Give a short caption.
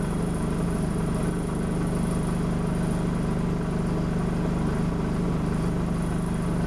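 Dennis Dart SLF bus diesel engine idling steadily while the bus stands still, heard from inside the saloon.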